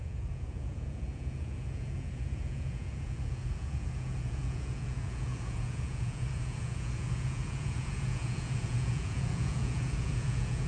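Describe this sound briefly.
Boeing 737-800's CFM56-7B jet engines heard from the ground on departure: a steady deep rumble with a hiss above it, growing slowly louder and brighter.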